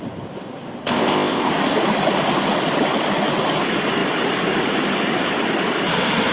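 Shallow rocky stream running over stones, a steady rushing babble that cuts in suddenly about a second in, after a faint hiss.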